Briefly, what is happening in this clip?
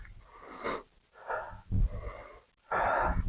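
A man's hard, rhythmic breathing during standing torso twists with a weight plate.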